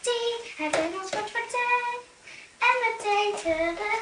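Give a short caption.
A young girl singing unaccompanied: a run of short, steadily held notes with brief breaks between phrases.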